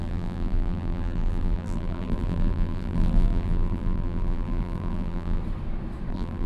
Inside a tram - announcement of the next station
soundmap nrw - social ambiences and topographic field recordings
Deutschland, European Union, 9 May 2010, ~12:00